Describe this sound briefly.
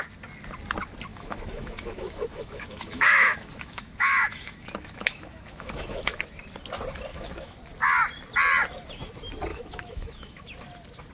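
A flock of house crows cawing while feeding: short, harsh caws at irregular intervals, often two close together.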